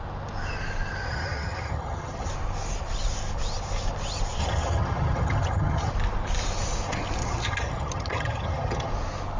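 Splashing and dripping water as a small fish is netted and lifted out of the lake in a landing net, with a few sharp clicks over a steady low rumble.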